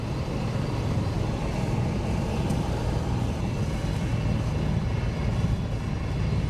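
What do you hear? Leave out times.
Light aircraft's engine and propeller running steadily at low power while the plane rolls out and taxis, heard from inside the cockpit.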